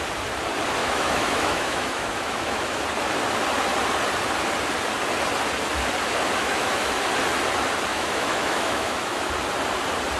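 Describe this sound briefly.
Heavy storm rain pouring down on the tents and tarps, a steady even hiss.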